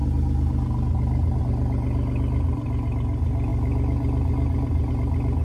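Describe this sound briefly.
Supercharged GM 3800 Series II (L67) 3.8-litre V6, fitted with an Eaton M90 supercharger, idling steadily with its balance shaft removed.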